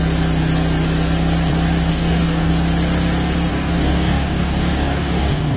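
Yamaha Old Vixion's single-cylinder four-stroke engine held at raised revs on a part-open throttle, less than half, running steadily while the battery charging voltage is checked. About five and a half seconds in, the revs drop back toward idle.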